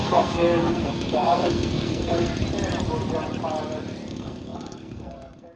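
Indistinct voices talking over low microphone wind rumble, with a faint propeller-driven model-aircraft engine in the background. The whole sound fades out and goes silent just before the end.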